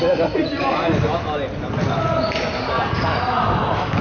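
A basketball being bounced on an indoor court floor by a player at the free-throw line, with voices talking over it.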